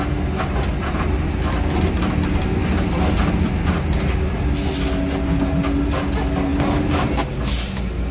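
Coach bus engine running with a steady low rumble, a hum that comes and goes twice, and light rattles and clicks.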